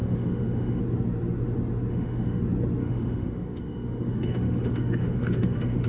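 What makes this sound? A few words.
appliance motor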